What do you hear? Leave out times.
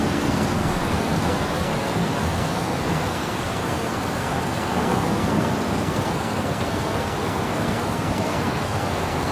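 Steady rain falling, with low rolls of thunder.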